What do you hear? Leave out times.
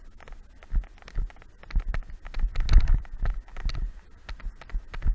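Irregular knocks and rattles from a bicycle-mounted camera jolting over a rough road shoulder, over a low steady rumble.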